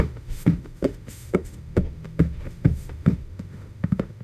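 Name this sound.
tapping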